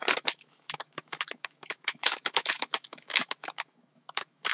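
Plastic donut bag crinkling and rustling in quick, irregular crackles as it is handled and folded shut.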